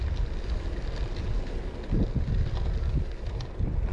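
Wind buffeting the microphone of a camera on a moving bicycle, a steady low rumble, with faint crunching of tyres rolling over a dirt path.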